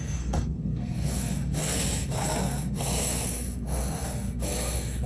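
A baby breathing hard in a rapid run of short, noisy puffs, about one every half to three-quarters of a second, with no voice in them.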